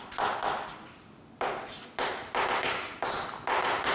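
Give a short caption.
Chalk writing on a blackboard.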